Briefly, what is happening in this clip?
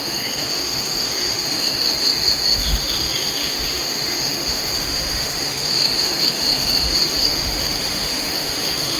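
Insects trilling steadily at a high pitch.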